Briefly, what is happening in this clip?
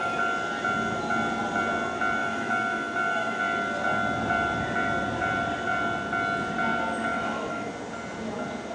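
Hankyu 1300 series electric commuter train pulling slowly into a platform, a steady running hum as it approaches.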